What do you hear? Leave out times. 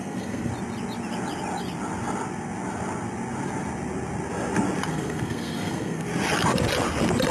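Steady background noise.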